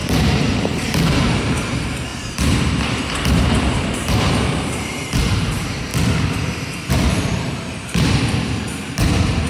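Basketball dribbled on a hard gym floor, about one bounce a second, each bounce echoing through the large hall. The bouncing stops near the end.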